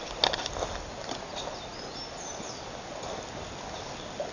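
A few footsteps on dry ground and brush in the first second or so, then a short high bird chirp in the middle over faint outdoor background.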